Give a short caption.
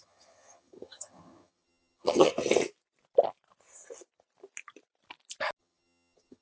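Close-miked eating of kalguksu noodles from a wooden spoon.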